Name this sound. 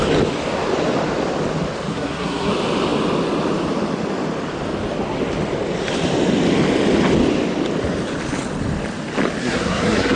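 surf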